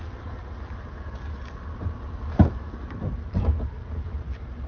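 A Chevrolet Avalanche's rear door being opened: the latch releases with a sharp click about halfway through, followed by a few lighter clunks as the door swings open. A steady low rumble runs underneath.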